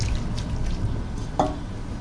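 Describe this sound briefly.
A spoon stirring a wet stew of lamb and kenger stems in a stainless steel pot: wet squelching with a few sharp clicks of the spoon against the pot.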